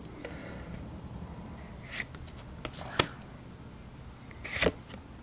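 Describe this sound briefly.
Pokémon trading cards being flipped through in the hand, one slid off the stack at a time.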